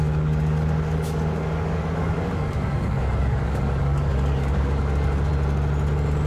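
Kenworth truck's diesel engine running under way with road noise, heard from inside the cab. The engine note fades briefly a little before halfway and then comes back.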